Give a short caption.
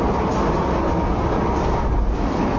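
ETS electric train running, a loud steady rumble.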